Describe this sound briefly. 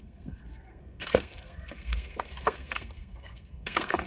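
Sand-cement lumps being squeezed and crumbled by hand in a basin of water: gritty crunching and cracking, with water sloshing and bits splashing in. The cracks come irregularly.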